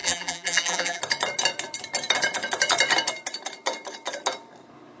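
Wire balloon whisk beating egg yolks in a bowl as oil goes in for the sauce: a fast, rapid run of metallic clicks and chinks of the wires against the bowl, stopping about four and a half seconds in.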